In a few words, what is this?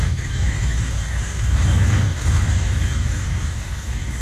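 car engine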